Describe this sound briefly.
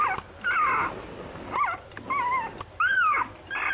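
Six-day-old Lagotto Romagnolo puppies whimpering and squealing.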